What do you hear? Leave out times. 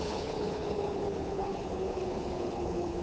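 Tokyu 8500 series subway train braking into the platform: its motor whine falls in pitch as it slows to a stop.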